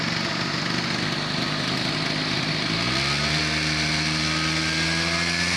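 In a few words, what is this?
scooter engine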